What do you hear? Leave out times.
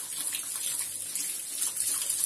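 Water running from a kitchen tap into a stainless steel sink, splashing over gloved hands that are rinsed and rubbed under the stream. It is a steady rush with small irregular splashes.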